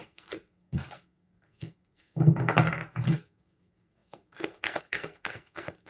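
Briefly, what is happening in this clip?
A deck of oracle cards being shuffled by hand: quick runs of soft card flicks and slaps.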